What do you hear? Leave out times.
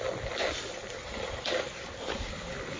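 Skateboard wheels rolling steadily over smooth, laser-leveled concrete.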